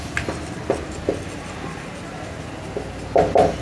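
Marker pen writing on a whiteboard: a run of short, separate strokes, the two loudest close together a little before the end.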